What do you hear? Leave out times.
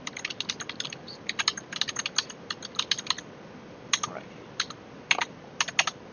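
Typing on a computer keyboard: quick runs of keystrokes broken by short pauses.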